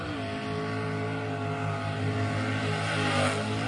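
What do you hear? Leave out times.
Holden Commodore burnout car's engine held at high revs while its rear tyres spin on the pad, with tyre noise over the engine.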